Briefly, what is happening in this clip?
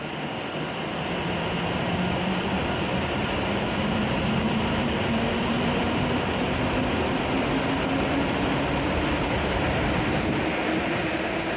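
W7 series Shinkansen train pulling away from the platform, its traction motors whining in a pitch that climbs steadily as it gathers speed, over the growing rumble of the cars rolling past.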